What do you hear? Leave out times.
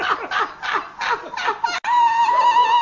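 A man laughing uncontrollably: quick high-pitched bursts of laughter.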